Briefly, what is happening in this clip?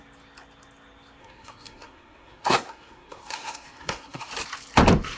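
Paper and card packaging being handled and crinkled.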